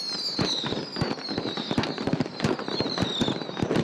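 A large multi-shot box of fireworks, set off upside down, firing a rapid volley of launches and bangs mixed with repeated falling whistles. The recoil has tipped the box over, so the tubes are firing flat along the ground.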